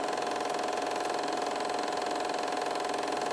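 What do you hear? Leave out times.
8mm film projector running: a steady mechanical whir with a constant hum.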